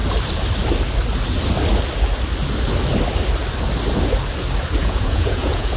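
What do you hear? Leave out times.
Wind on a lake shore.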